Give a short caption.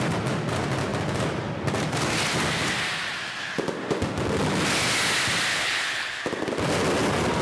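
Mascletà firecrackers exploding in a dense, continuous roll of bangs.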